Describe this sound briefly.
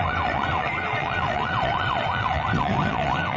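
Fireworks going off non-stop: many whistling fireworks rising and falling in pitch over dense crackling.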